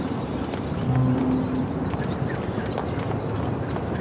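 A jump rope slapping asphalt in a steady rhythm of sharp clicks as the man skips.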